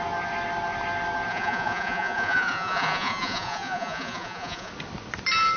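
Vixen AXD telescope mount's drive motors whining through a GoTo slew. The steady whine glides down in pitch from about halfway through as the mount slows onto its target, then stops. A click and a brief tone follow near the end.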